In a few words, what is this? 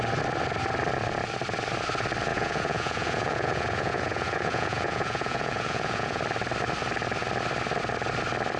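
outboard motor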